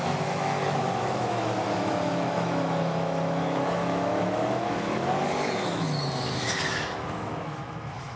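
V8 drag car's engine held at high revs through a burnout, the pitch wavering slightly, then falling away about six seconds in as the throttle is lifted. A short, high tyre squeal follows about a second later.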